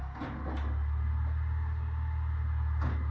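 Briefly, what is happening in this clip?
Refuse truck engine running with a steady low hum, with several sharp knocks and bangs from bins being handled at the truck.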